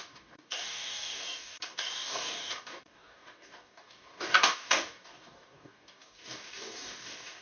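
Cordless electric screwdriver whirring twice in the first three seconds, about a second each time, backing screws out of a split air conditioner's indoor unit. About four and a half seconds in comes a sharp plastic clack, then plastic rubbing as the unit's front cover is worked loose.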